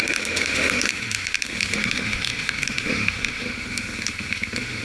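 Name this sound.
dirt bike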